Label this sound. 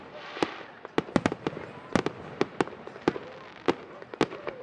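fireworks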